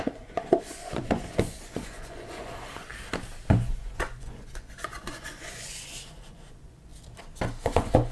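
Hands handling a cardboard Blu-ray box set on a tabletop: rubbing and sliding of card, with scattered light knocks and one firmer knock about three and a half seconds in.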